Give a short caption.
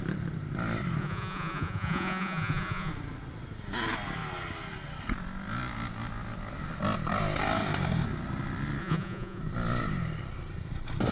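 250cc motocross bike engines revving up and falling off again and again as the bikes ride and jump the track.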